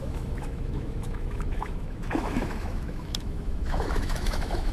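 Hooked zander splashing at the water's surface twice as it is played in, over a steady low rumble.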